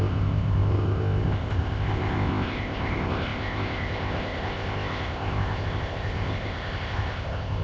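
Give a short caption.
Motorcycle engine running while being ridden up a rough trail, its pitch rising and falling with the throttle.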